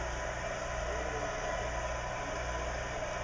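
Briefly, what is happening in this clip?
Handheld hair dryer running steadily, drying a child's hair.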